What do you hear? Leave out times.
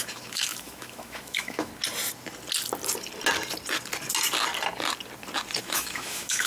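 Close-miked eating of spicy instant jjolmyeon noodles.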